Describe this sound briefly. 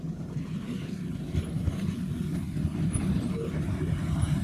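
Passenger train passing close at speed: a steady rumble of wheels on rail, with a run of sharp clicks as the wheels cross rail joints and points.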